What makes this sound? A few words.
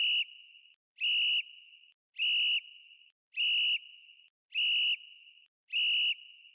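whistle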